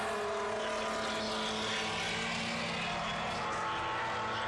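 Several historic racing cars running at speed on the circuit, their engine notes overlapping in a steady, continuous sound that shifts slightly in pitch.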